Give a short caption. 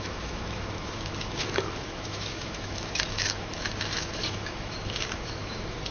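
Skin being peeled by hand off a piece of salted codfish: faint, irregular crackling and rustling.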